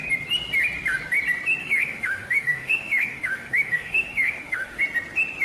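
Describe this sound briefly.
Trucuk (yellow-vented bulbul) singing: quick, bubbly phrases of repeated chattering notes.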